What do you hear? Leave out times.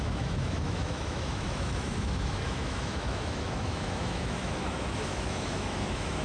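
Steady city traffic noise at a busy street intersection: a continuous low rumble of cars and a tram moving through.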